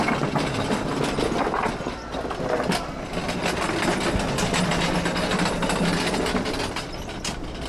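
Continuous rattling and clattering as a plastic crate loaded with sundae is moved along, with many small clacks over a low steady rumble.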